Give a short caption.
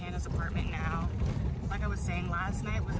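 A woman talking inside a car's cabin over the steady low rumble of the car riding along.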